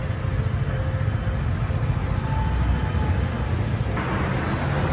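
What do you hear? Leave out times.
Road traffic.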